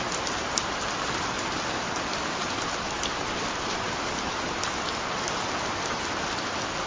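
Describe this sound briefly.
Pouring rain: a steady, even hiss of rainfall with scattered sharp drop ticks.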